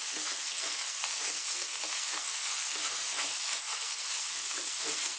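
Fried rice with tofu and peas sizzling steadily in a non-stick frying pan, while a wooden spatula stirs and scrapes through the rice in quick, irregular strokes.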